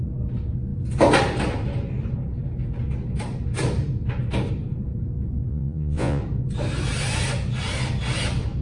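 Cordless drill driving self-drilling, self-tapping screws into the sheet-metal pan of a fluorescent troffer. It runs in short bursts, the loudest about a second in, then a longer run of about two seconds near the end.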